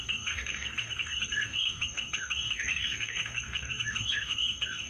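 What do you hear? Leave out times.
A dense night chorus of coquí frogs, many short rising chirps overlapping without pause. A steady high-pitched tone runs underneath.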